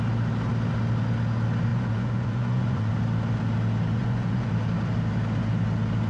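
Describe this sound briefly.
Single-engine light aircraft's piston engine and propeller running steadily, heard from inside the cabin, with a low, even drone on approach to land.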